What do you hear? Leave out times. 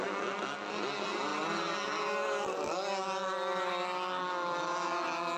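Several radio-controlled racing powerboats running flat out on modified two-stroke chainsaw engines, their high-pitched buzzing overlapping. The pitch rises and falls as the boats pass and turn.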